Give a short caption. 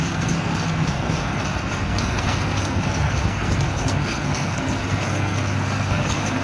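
Case CX210 long-reach excavator's diesel engine running steadily, its note shifting up and down, with a few sharp clanks.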